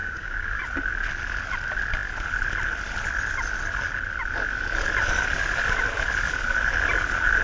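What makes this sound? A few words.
frogs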